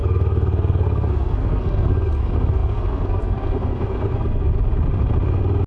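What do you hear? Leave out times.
Motorcycle engine running steadily under way, its pitch shifting a little as the throttle changes, with a couple of brief knocks from the ride over rough ground.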